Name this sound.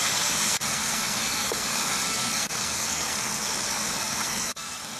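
frying oil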